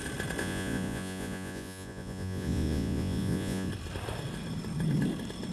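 Paramotor engine running at low throttle, a steady hum, with wind rushing over the microphone in low gusts that swell about two and a half and four and a half seconds in.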